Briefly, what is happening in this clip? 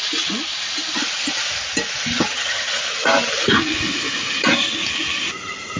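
A flat metal spatula stirs and scrapes brinjal and snail pieces frying in a metal wok, with a steady sizzle.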